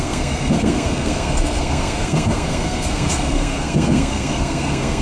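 Passenger train running along the rails: a steady low rumble of wheels and carriage, with a few brief knocks.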